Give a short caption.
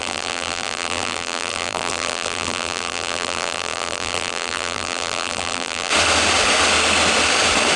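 Ufesa stand mixer running steadily, its twin beaters whipping egg whites into a foamy meringue.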